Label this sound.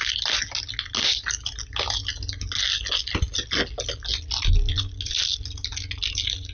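plastic bag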